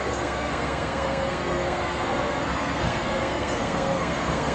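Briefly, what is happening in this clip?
JNR-type 413 series electric multiple unit pulling slowly out along the platform.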